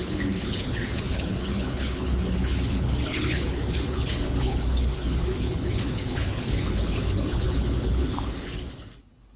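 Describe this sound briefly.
Handheld sink sprayer rinsing bare feet over a washbasin.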